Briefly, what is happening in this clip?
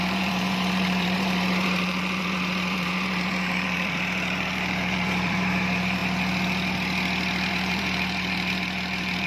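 Tractor diesel engine running steadily to drive a tubewell turbine pump, over the rush of water pouring from the pump's outlet pipe into a brick tank.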